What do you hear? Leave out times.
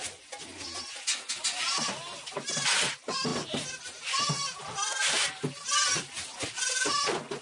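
Goats bleating over and over in wavering, quavering calls. The scrape and clank of a metal scoop in a metal feed bin and the rustle of poured grain feed come through at times.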